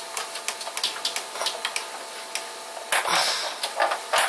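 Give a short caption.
Plastic menu buttons on an NEC VT460 projector pressed again and again, giving irregular clicks.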